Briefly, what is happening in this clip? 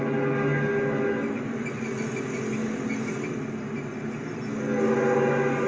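Union Pacific locomotive's Nathan K5HL five-chime air horn sounding a series of blasts.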